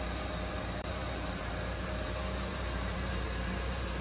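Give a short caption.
Steady machinery hum with a low mains-type drone and a few faint steady tones.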